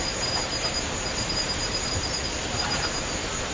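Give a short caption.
Insects chirping steadily in the background.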